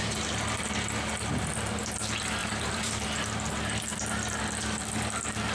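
Coated chicken pieces deep-frying in hot oil on high flame: a steady sizzle with light crackling. More pieces are dropped in one at a time.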